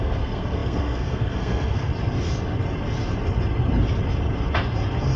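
Passenger train running, a steady low rumble of the wheels on the rails, with two sharp knocks near the end, the second the louder.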